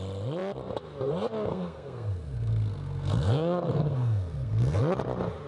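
An engine revved up and down over and over, its pitch climbing and dropping about eight times, with a few sharp clicks and crackles in between.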